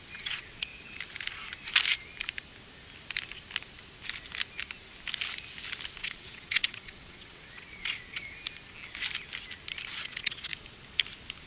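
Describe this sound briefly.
Crinkling and rustling of the plastic and foil packets of a Pakma MRE field ration being handled and torn open, in irregular sharp crackles.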